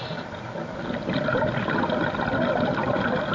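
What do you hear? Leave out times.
Scuba regulator breathing heard underwater.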